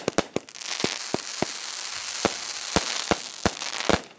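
Consumer firework cake going off: a quick run of sharp bangs and pops over a steady crackling hiss, dying away near the end.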